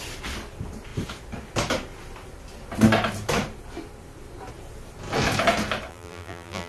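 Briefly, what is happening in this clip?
Handling of a flexible corrugated plastic tube and plastic hive parts.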